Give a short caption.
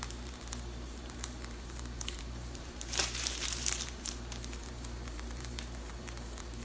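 Plastic piping bag of whipped cream crinkling faintly as it is squeezed to pipe a border.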